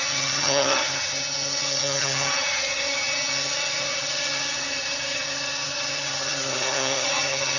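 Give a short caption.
Align T-Rex 250 electric RC helicopter in flight: the high whine of its electric motor and drivetrain with rotor buzz.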